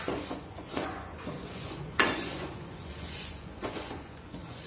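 Wooden spatula stirring sesame seeds, melted jaggery and chopped nuts in a kadai: scraping along the pan with a few knocks, the sharpest about two seconds in.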